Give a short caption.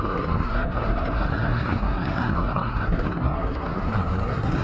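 Steady rush of wind over the camera microphone mixed with the hum of 700x45c tyres rolling on a concrete road at about 19 mph.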